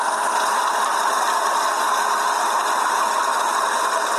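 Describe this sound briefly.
Machinery of an essential-oil distillation plant running steadily: a continuous, even mechanical noise with no breaks.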